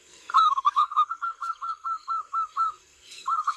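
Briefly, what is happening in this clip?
Zebra dove (local Indonesian perkutut) cooing.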